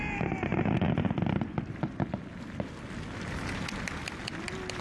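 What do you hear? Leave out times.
Fireworks from a giant three-shaku (sanshakudama) aerial shell.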